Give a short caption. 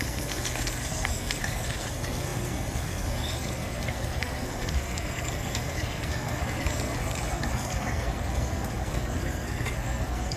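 Steady outdoor background noise: a constant low rumble with scattered faint ticks, and no distinct event.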